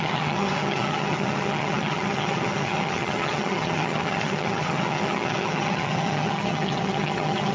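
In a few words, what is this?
machine hum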